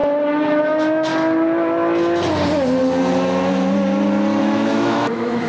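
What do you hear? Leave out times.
BMW E30 325i Group A's M20 2.5-litre straight-six racing engine accelerating hard, its pitch climbing steadily.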